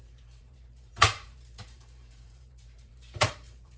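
Large kitchen knife chopping through a bar of hard baking chocolate onto a cutting board: two sharp chops about two seconds apart, with a faint tap between them.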